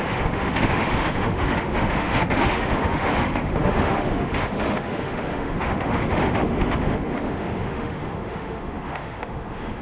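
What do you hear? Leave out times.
City street traffic heard from a moving bicycle.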